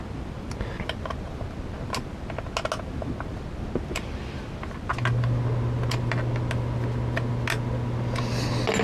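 Scattered light clicks and taps from a Celestron NexStar telescope's plastic hand controller and a small screwdriver as the controller is put back together and handled, with a louder cluster of clicks near the end. A steady low hum starts about four and a half seconds in.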